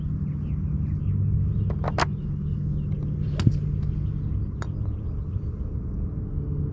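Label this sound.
golf club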